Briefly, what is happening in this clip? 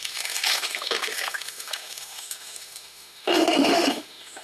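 A ladle stirs vegetables and broth in a large aluminium soup pot, with small splashes and clinks against the pot.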